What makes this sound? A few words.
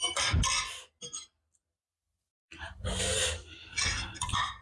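eating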